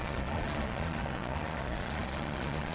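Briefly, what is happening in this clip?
Union Pacific manifest freight train's cars rolling past in a steady rumble, with the clickety-clack of wheels over the rail joints.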